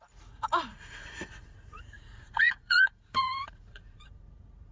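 A girl's high-pitched squeals: two short ones a little past halfway, then a longer wavering wail.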